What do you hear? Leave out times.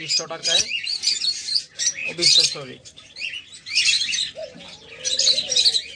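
Many caged aviary birds chirping: quick, high calls overlapping one another throughout.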